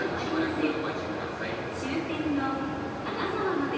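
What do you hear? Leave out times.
Hokuriku Shinkansen train running into the platform, a steady noise under a platform PA announcement.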